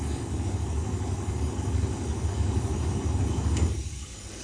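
Powered table-elevation motor of a Sanderson WDE 1300 wide belt sander running with a steady low hum as the thicknessing table rises. About four seconds in there is a click and the hum stops, as the table's thickness sensor meets the workpiece.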